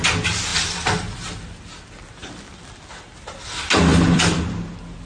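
Sliding glass window thumping and rattling in its frame as a cat bats and pushes at the pane with its paws. There are a few light knocks in the first second, then two loud bangs about four seconds in, each leaving a low ringing hum.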